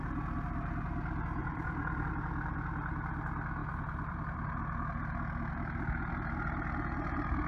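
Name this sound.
car engine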